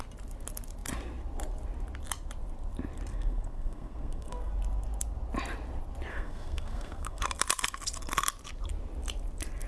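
Prawn shell crackling and snapping as it is peeled off the body by hand, in many small sharp clicks, with a denser crackle about two thirds of the way through.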